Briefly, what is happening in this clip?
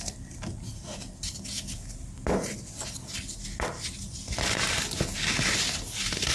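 Hands crumbling and snapping chunks of set baking soda, a crisp crackling and crunching with scattered sharp snaps.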